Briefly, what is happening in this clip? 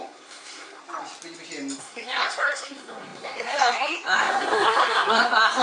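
Several people chatting and laughing together at a dinner table.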